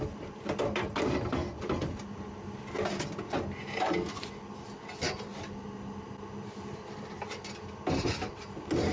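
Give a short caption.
A gas furnace being taken apart by hand: sheet-metal panels and parts clattering, scraping and knocking, with wiring being pulled.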